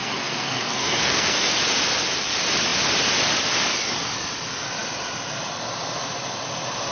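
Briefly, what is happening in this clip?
Jets-Munt Merlin M100 model turbojet engine running on a test stand, throttled up and down several times. Each time a high whine rises and falls with the rotor speed over a loud rush of exhaust. At the top it turns about 110,000 to 115,000 rpm for roughly 20 lbf of thrust.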